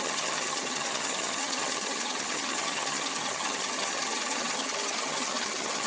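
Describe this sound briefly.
Rice crust production machinery running, a steady loud mechanical drone with rattling.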